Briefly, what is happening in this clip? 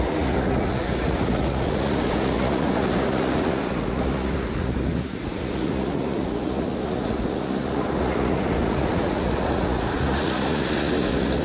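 Ocean surf breaking and washing up a sandy beach, a steady rushing wash, with wind buffeting the microphone.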